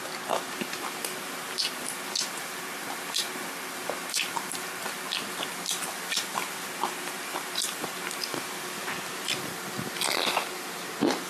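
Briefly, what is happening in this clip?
A person biting into and chewing a fried syaphaley (meat-filled fried bread), heard up close through a clip-on microphone: a run of short crunchy and wet chewing clicks.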